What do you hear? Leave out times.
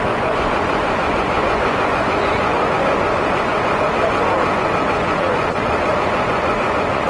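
Steady mechanical running noise with a faint steady hum, and indistinct voices in the background.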